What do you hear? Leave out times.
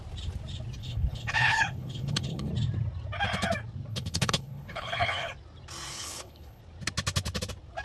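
Chickens clucking.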